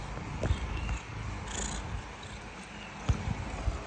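Orange cat purring close to the microphone as it rubs against the phone, a steady low rumble, with two soft knocks, one about a second in and one near the end.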